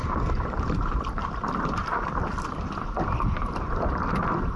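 Wind buffeting the microphone over water lapping at a small wooden boat's hull, with a dull knock about three and a half seconds in.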